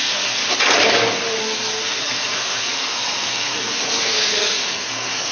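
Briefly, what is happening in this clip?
Steady hiss of an industrial dough-handling machine running, its red roller conveyor turning.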